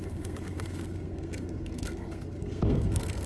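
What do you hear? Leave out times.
Fireworks shells going off.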